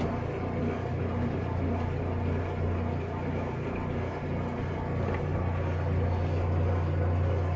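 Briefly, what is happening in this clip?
Top-loading Kenmore washing machine running mid-cycle, its motor giving a steady low hum.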